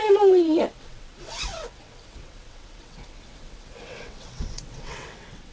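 A girl's voice off-camera, drawn out and sliding down in pitch for about a second. Then faint rustling and a soft thump follow as she moves around in the fuzzy costume.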